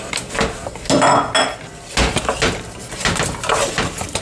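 Wooden spatula scraping and knocking against an aluminium cooking pot while cooked red beans are stirred into a simmering sauce, in irregular clatters.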